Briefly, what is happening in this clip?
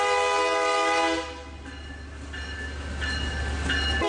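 Horn of Pacific Harbor Line locomotive 20, an MP20B-3 rebuilt from a GP40, sounding several notes at once as it leads a freight train past, over the low rumble of the diesel engine.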